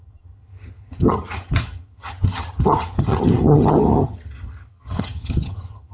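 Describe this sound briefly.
A dog barking and growling in a series of short bursts.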